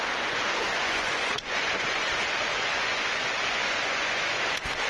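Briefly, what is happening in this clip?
Steady rush of falling water, a waterfall pouring down into the pothole.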